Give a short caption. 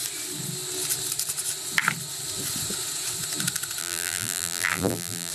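Foil sachets of powdered digestive enzyme being slit open with a knife and emptied over a plastic basin: scattered sharp crinkles and taps over a steady rattling hiss.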